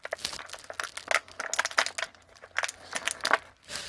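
Thin clear plastic packaging crinkling and crackling in irregular bursts as it is handled and an action figure is pulled free of it.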